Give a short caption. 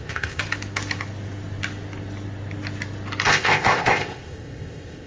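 A spatula scraping and tapping against a stainless steel mixing bowl as thick wholemeal dough is worked out into a parchment-lined loaf tin. There are scattered light clicks.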